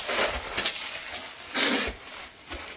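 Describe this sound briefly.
Close scraping, scuffing and knocking as a hiker squeezes through a narrow sandstone slot, with clothing or gear rubbing against the rock and feet on sand.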